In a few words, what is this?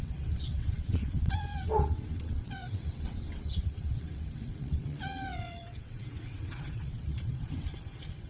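tortoise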